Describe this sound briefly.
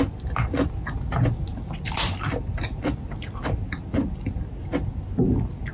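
Close-miked eating: wet chewing and crunching of raw radish and snow crab, mixed with irregular snaps and cracks of snow crab leg shells being broken apart by hand.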